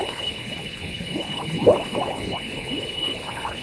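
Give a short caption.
Shallow swamp water sloshing and splashing in irregular bursts as someone wades through it, over a steady high-pitched whine.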